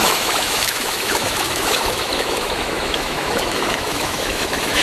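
Swimming-pool water churning and lapping in the wake of a racing dive, a steady wash of water noise, with a sharper splash near the end.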